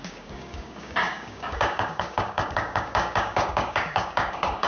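Chef's knife mincing beef rib meat on a wooden cutting board: after quieter knife work, rapid, even chopping strokes start about two seconds in, about four a second.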